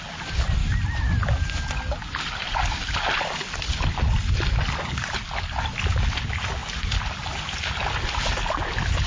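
Hand sickles cutting ripe rice stalks in a wet paddy: a scatter of crisp rustling and snapping. Wind rumbles on the microphone underneath, swelling and fading, and a short high call sounds about half a second in.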